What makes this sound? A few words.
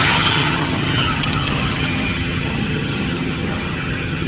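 road traffic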